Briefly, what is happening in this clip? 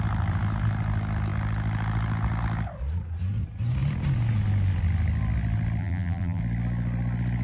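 Isuzu cab-over wrecker's engine running hard under load as its wheels spin and dig into deep sand.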